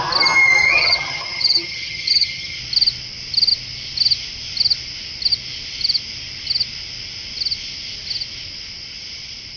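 Crickets chirping in a regular pulsed rhythm, roughly two chirps a second, over a steady high insect drone. The chirps grow fainter and stop a little before the end. A brief louder noise comes just at the start.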